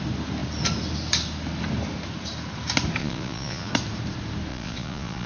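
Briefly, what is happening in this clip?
About half a dozen scattered sharp clicks and knocks over a low rustle: sticks being handled and poked into a fire's ashes, and people moving on dry leaf litter. A few short high chirps sound faintly among them.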